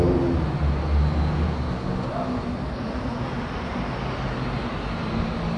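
A low engine hum fades away about two seconds in, leaving a steady rumbling background noise.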